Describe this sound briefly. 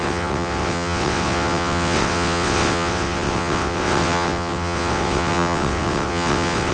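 Heavy storm rain beating on a car's windshield and roof, heard from inside the car as a steady dense hiss.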